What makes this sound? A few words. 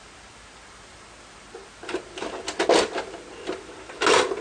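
VCR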